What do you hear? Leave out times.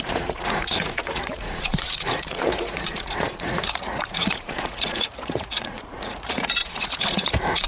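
Belgian draft horse logging: metal chains and harness jangling with a busy, irregular scatter of clinks and knocks, along with hoofbeats.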